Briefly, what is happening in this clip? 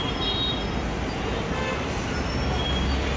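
Steady traffic noise from the street.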